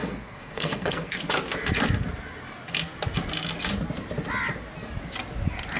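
Marker pen scratching in short, irregular strokes on a plastic water can, with small clicks and knocks as the can is handled.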